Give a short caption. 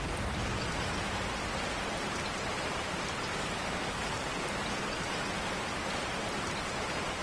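Steady, heavy rain falling.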